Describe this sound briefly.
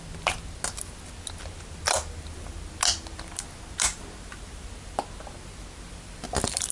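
Clear slime with block beads being squished and pressed by hand.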